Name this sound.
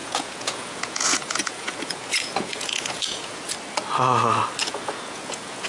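plastic wrapping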